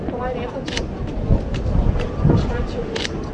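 Camera shutter firing twice, about half a second in and again near the end, over faint background voices and outdoor noise.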